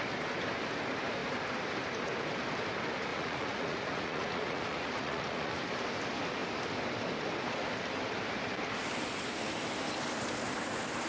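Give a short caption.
Heavy rain from the approaching typhoon falling steadily on the ground, roofs and the flooded field, a dense even hiss with no let-up.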